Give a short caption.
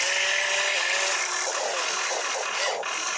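Small electric motors of a radio-controlled excavator whining as it raises its arm and swings toward the dump truck.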